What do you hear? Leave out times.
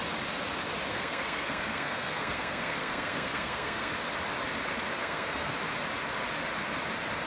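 Small waterfall spilling over rock ledges and cascading down a rocky stream: a steady, even rush of water.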